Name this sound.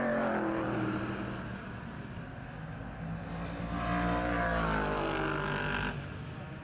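race car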